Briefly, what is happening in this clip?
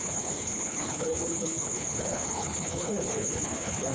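Steady high-pitched insect chirring, a continuous finely pulsing trill, with faint voices now and then underneath.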